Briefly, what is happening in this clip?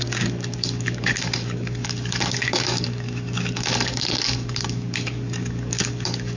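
Utility-knife blade shaving and cutting a block of dry, crumbly recycled soap: a fast, irregular run of small crunches and crackles as chips break away, thicker in a few stretches of denser scraping.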